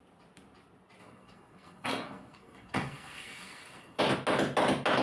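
Jowar roti dough being patted flat by hand on the kitchen counter: quick, even slaps, about five a second, starting a little after four seconds in. Before that, two single knocks about a second apart.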